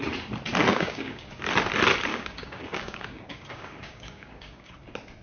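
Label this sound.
chip crunching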